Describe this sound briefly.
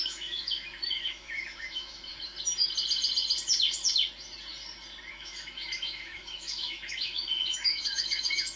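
European goldfinch singing.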